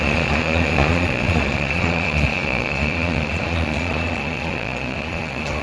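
HŽ series 6112 Končar electric multiple unit rolling over station tracks as it draws away: a low rumble with a steady high whine above it, slowly fading.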